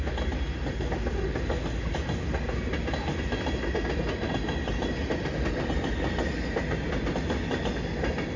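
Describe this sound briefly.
Freight cars of a Union Pacific manifest train rolling past, a loud, steady rumble of steel wheels with dense clacking over the rail joints.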